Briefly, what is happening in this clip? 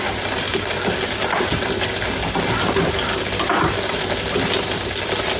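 Chunks of baby aubergine frying over high heat in a stainless steel sauté pan: a steady sizzle. A few light knocks sound now and then.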